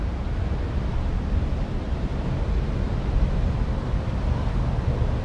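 Steady rushing noise of surf breaking on the rocks below, mixed with wind buffeting the camera microphone as a low rumble.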